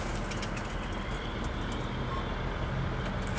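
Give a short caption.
A heavy vehicle's engine idling steadily.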